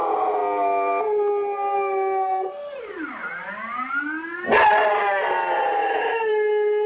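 Dog howling along with a wailing siren alarm. The siren holds a steady tone, dips and rises back, and repeats about every six seconds. About four and a half seconds in, the sound turns suddenly louder and rougher.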